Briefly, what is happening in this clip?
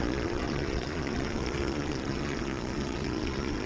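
Off-road motorcycle engine running steadily while riding, mixed with heavy wind and road noise on a helmet-mounted camera.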